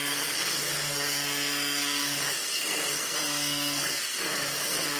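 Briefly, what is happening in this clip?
Corded electric angle grinder converted into a pole-mounted grass cutter, running at full speed with a steady whine and hiss.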